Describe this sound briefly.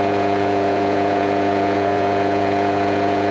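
Kolb Kolbra ultralight's engine and propeller droning steadily at constant cruise power, heard from inside the open-framed cockpit, with an even rush of airflow noise over the airframe. The pitch holds unchanged.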